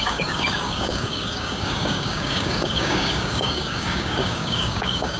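Insects chirping in a steady high pulsing rhythm of about three to four pulses a second, with faint scattered clicks. Near the end comes a short human vocal sound that falls in pitch.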